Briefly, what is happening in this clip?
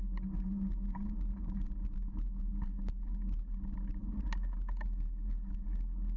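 Steady low rumble of wind and tyres on a camera riding a mountain bike over a sandy dirt forest road, with scattered small clicks and rattles from the bike and the ground.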